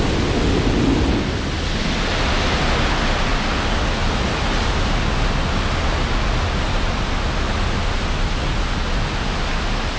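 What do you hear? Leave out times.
Steady low rumble and hiss of a vehicle rolling slowly along a road, with wind buffeting the microphone.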